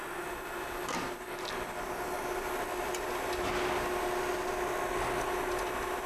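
Steady hum of a running TomTec Quadra 4 automated liquid handler, with a constant tone. Two knocks, one at the start and one about a second in, as its sheet-metal back panel is fitted back on.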